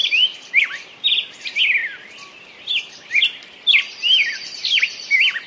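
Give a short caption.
Several birds singing together in dense overlapping chirps and whistles.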